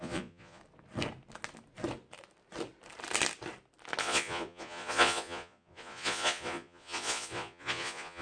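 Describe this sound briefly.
Crunchy slime being kneaded, pressed and squeezed by hand, giving dense crackling and popping.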